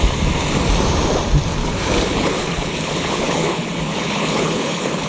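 Wind buffeting the microphone over a steady rushing hiss, the buffeting easing off about halfway through.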